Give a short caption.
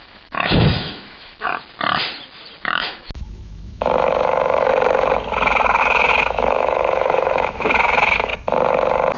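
A run of separate animal recordings: wild boar piglets grunting and squealing in short repeated calls.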